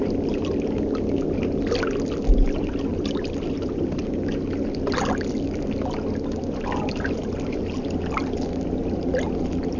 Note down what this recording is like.
GRENOUILLE BATEAU DE PÊCHEUR AU LOINTAIN ET LAC, SD MixPre6II, couple MS 4041/MKH30 dans Cinela PIA2